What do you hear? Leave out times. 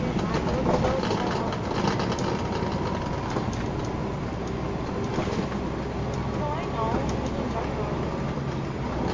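Interior of a moving 2010 NABI 40-SFW transit bus: its Cummins ISL9 diesel engine running under way with steady road noise and a faint whine.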